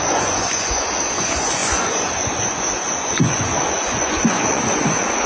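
Steady high-pitched insect trill in the background, with two soft thumps about midway through.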